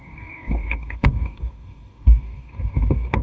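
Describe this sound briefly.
Kayak paddling: a few sharp hollow knocks of a paddle against a plastic kayak hull, the last the loudest, over a low steady rumble.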